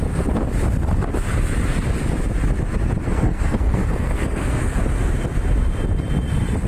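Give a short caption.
Wind buffeting the microphone over the steady rumble of cars and trucks passing on a highway.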